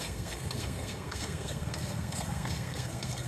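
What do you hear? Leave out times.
Metal spatula scraping and clinking against a steel wok as pad Thai noodles are stir-fried, with many irregular sharp clinks and a steady low hum underneath.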